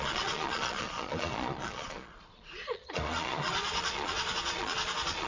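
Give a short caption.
Six-cylinder diesel engine being cranked over by its starter motor without firing, for a compression test of its last cylinder.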